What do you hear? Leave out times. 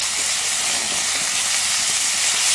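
Frying in a metal wok.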